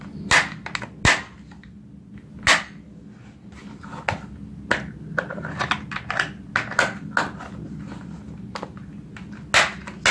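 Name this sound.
plastic toys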